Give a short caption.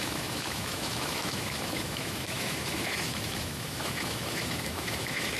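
Dubia roaches crawling over cardboard egg flats and orange halves: faint, irregular scratchy ticks and rustling.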